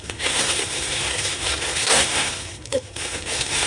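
Clear plastic packaging bag crinkling and rustling as a shirt is unwrapped from it, with one louder crackle about two seconds in.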